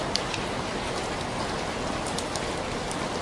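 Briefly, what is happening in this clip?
Steady rain falling on a wet street, an even hiss with scattered sharp ticks of individual drops.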